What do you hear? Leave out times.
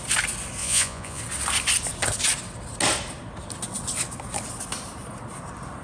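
Paper handling: a folded plastic-kit instruction sheet and a glossy decal sheet rustling and tapping against a cutting mat as they are moved.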